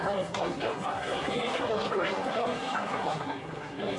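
Chatter of many people talking at once: overlapping conversations among a church congregation before the service gets under way.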